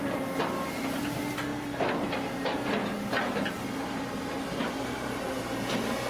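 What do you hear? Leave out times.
Caterpillar long-reach hydraulic excavator running with a steady engine hum, with frequent knocks and clanks as the bucket and boom work the earth bank.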